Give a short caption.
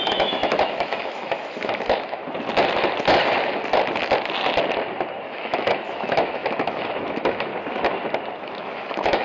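Fireworks going off in great numbers: a dense, unbroken crackle of firecrackers with many sharp bangs.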